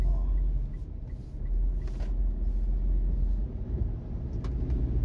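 Car driving on wet city streets, heard from inside the cabin: a steady low rumble of engine and road noise, with a couple of faint clicks.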